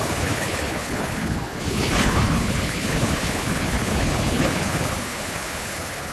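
Sea surf breaking and washing up the beach in a loud rush, swelling twice, a little after the start and most strongly just under two and a half seconds in, then easing off. Wind buffets the microphone.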